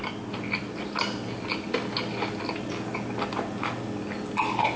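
Close-miked mouth and throat sounds of drinking from a glass: small wet clicks and swallows, about three a second, with a few louder ones near the end. A faint low steady hum runs underneath.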